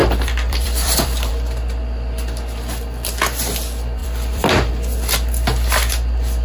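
Cardboard packaging of a boxed bathroom scale being handled: scattered knocks and soft rustling as the wrapped scale is slid out of its box, with the loudest knock about halfway through and another near the end. A steady low hum runs underneath.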